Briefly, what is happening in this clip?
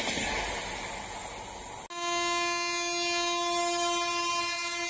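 WAP-7 electric locomotive horns and passing express trains.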